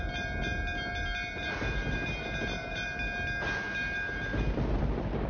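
Brass temple bells ringing over a steady low rumble. A fresh strike comes about every two seconds, and the ringing tones hang on between strikes.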